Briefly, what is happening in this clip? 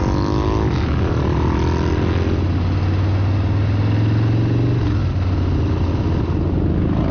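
Harley-Davidson V-twin motorcycle engine under way.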